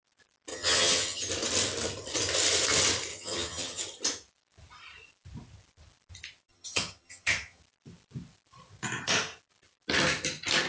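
Plastic K'nex rods and connectors clicking and clattering as they are handled and snapped together. A long stretch of clattering starts about half a second in, then separate sharp clicks follow, and another burst of clattering comes near the end as loose pieces are rummaged.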